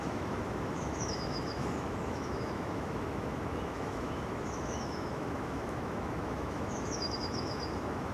Pasiliai, Lithuania, windy soundscape
strong wind day...
Panevėžio apskritis, Lietuva, March 2020